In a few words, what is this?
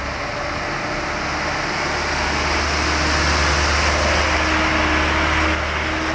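truck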